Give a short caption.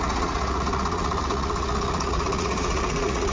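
Swaraj 744FE tractor's three-cylinder direct-injection diesel engine running steadily.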